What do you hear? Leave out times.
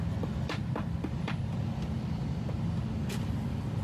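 A rubber mallet tapping a joint strip down into a concrete expansion joint.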